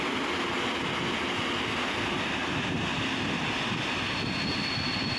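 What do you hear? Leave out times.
Koleje Mazowieckie EN57AKM electric multiple unit running in the station, giving a loud, steady roar.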